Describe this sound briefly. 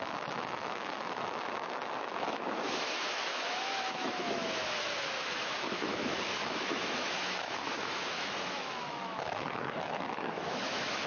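Dense, continuous hissing and crackling of a fireworks barrage of rising comets and fountains firing together.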